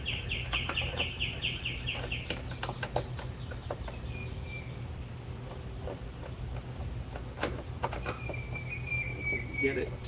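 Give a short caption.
Scattered light clicks and taps of the mast-bracket nuts and hardware being tightened by hand.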